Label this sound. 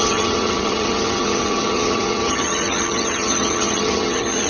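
airbrush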